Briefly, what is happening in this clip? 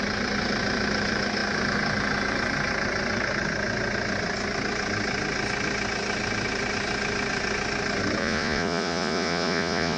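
The 2008 Hyundai Porter II's diesel engine idling steadily, heard through its open engine bay.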